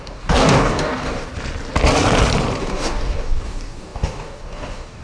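Mountain bike on a dirt trail: two loud rushes of tyre noise on dirt, about half a second and two seconds in, as the rider lands a jump and rides through, followed by a few scattered knocks.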